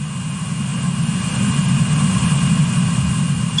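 A steady low rumble of background noise, slowly growing louder, with a word of speech just before the end.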